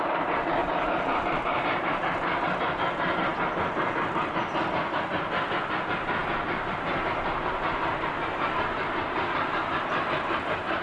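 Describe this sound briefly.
Narrow-gauge steam locomotives, a road engine with a helper, working hard up the grade to the pass, their exhaust beating in a fast, even rhythm of chuffs.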